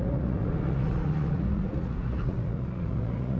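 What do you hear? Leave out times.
Subaru WRX's turbocharged flat-four engine heard from inside the cabin, driven hard, its revs rising and falling again and again through gear changes.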